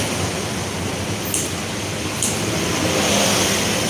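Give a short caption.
Kitchen scissors snipping leafy greens.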